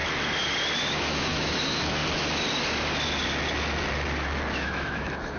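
Electric motor and propeller of a 2.5 m RC glider running under power, heard through its onboard camera's microphone with heavy wind rush. A high whine wavers in pitch and dips lower near the end as the plane banks.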